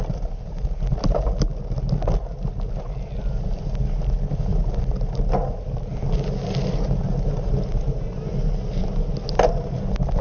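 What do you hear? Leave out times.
Wind buffeting the microphone: a steady, uneven low rumble, with faint scattered clicks over it.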